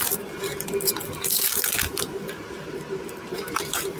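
Foil wrapper of a trading-card booster pack crinkling and tearing as it is peeled open by hand, with a dense burst of crackling about one and a half seconds in.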